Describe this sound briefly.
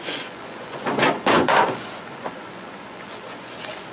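Paper and cardstock being handled and slid across a cutting mat.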